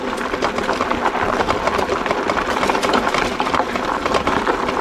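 E-bike tyres rolling slowly over a loose gravel track, with small stones crunching and clicking under them. A faint steady hum comes from the motor, which is pulling the bike up a steep hill on throttle alone and is labouring.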